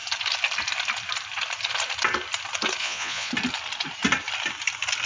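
Oil sizzling and crackling in a frying pan, with several metal clinks and knocks of a pot lid and utensils around the middle.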